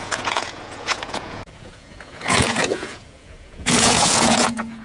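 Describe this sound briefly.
Plastic objects crushed under a slowly rolling car tyre on asphalt: a run of sharp cracks and pops, a few short crunching bursts.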